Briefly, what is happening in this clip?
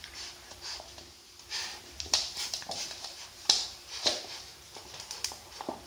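Swiss White Shepherd puppy tugging and chewing on a braided rope toy on a wooden floor.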